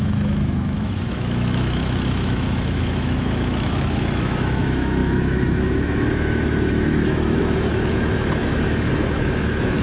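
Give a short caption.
ATV engine running steadily as the quad is ridden along a dirt and snow track, its note rising and falling a little with the throttle.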